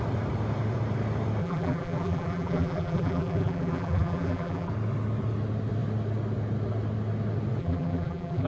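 Car driving along a road: a steady engine drone under a loud, even rushing of road and wind noise, cutting off suddenly near the end.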